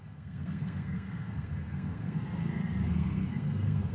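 A low engine rumble of a motor vehicle, growing louder about a second in and then holding steady.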